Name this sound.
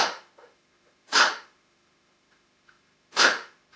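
paintball marker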